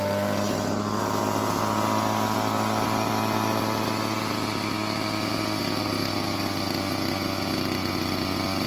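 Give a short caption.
Small two-stroke trimmer-type engine running steadily while driving an air-conditioner fan motor as a generator.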